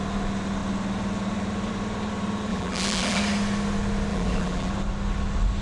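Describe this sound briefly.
Keihan 1000-series electric commuter train starting off beside the track.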